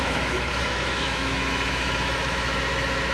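Kobelco crawler excavator's diesel engine running steadily. A low, even hum runs throughout, and a higher steady tone joins about halfway through.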